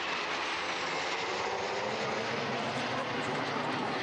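Jet engine roar of four Blue Impulse Kawasaki T-4 jets flying overhead in formation, loud and steady, with a whine that slowly falls in pitch as they pass and move away.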